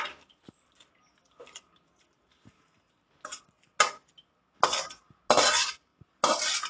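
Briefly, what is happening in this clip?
A steel ladle scraping and clinking against metal pots as prawn masala is spooned from a kadai onto rice in a pressure cooker, in irregular separate strokes.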